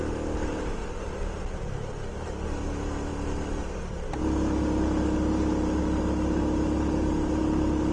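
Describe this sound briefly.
Motorcycle engine running under way, heard from a camera mounted on the bike.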